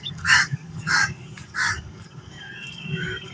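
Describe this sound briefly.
Crows cawing.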